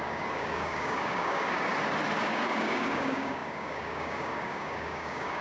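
Steady road traffic noise of cars passing on a street, dropping a little in level about three and a half seconds in.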